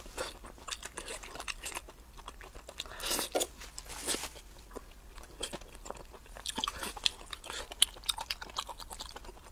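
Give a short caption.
Close-up eating of spicy seafood: steady irregular chewing and biting with crunchy, wet mouth sounds, and a few louder bites or sucks scattered through.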